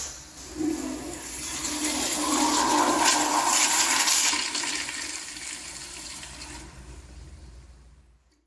Sound effects > Objects / House appliances
WATRPlmb-Samsung Galaxy Smartphone, CU Pushbutton Sloan Toilet Flush Nicholas Judy TDC
A push-button sloan toilet flush. Recorded at Best Buy.
button, flush, Phone-recording, push, pushbutton, toilet